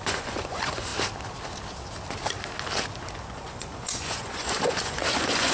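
Rustling and handling of a backpack's fabric and straps as its top is pushed down and closed, with two sharp clicks about three and a half seconds in and louder rustling near the end.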